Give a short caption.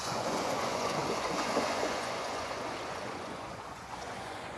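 Small sea waves washing up on a sandy beach, in a steady hiss with irregular surges.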